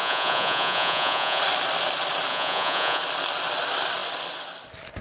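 Beef tendon, garlic and chillies sizzling in a nonstick wok as they are stir-fried with a spatula; the sizzle starts suddenly and fades out near the end.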